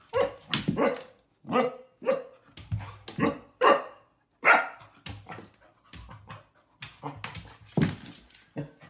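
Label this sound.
dog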